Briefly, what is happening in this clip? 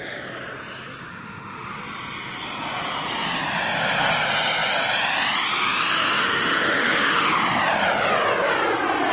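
Small gas-turbine engine of a radio-controlled BAE Hawk model jet making a close pass.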